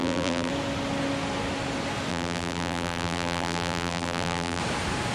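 Whitewater of Wild Sheep Rapid, a Class IV rapid on the Snake River, rushing steadily as the raft enters it.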